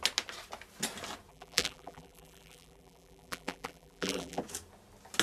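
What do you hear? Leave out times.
Irregular clicks, knocks and rustling of hands rummaging among plastic vacuum parts and boxes, searching for a small plastic knob.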